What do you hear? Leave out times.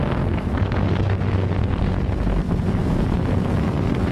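Quadcopter motors and propellers buzzing in flight, heard close up from the camera under the craft, with wind rushing over the microphone.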